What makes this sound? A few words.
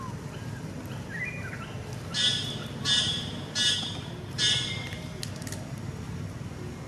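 animal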